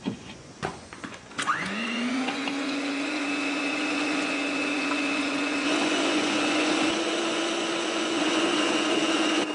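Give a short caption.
Electric hand mixer whipping egg white in a bowl.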